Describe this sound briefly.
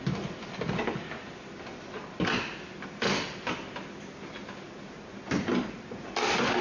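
E90 vacuum brake booster being handled and fitted against the firewall.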